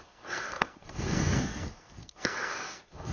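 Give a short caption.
Wind buffeting the microphone of an action camera on a moving motorcycle.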